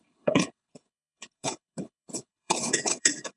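Light metallic clicks and clinks from a round metal baking pan of roasted vegetables being handled, thickening into a quick run of scrapes and clatter about two and a half seconds in.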